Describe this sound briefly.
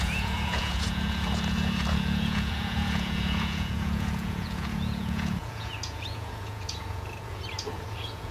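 Outdoor location ambience.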